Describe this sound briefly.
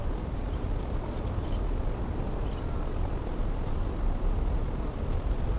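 Steady low outdoor rumble.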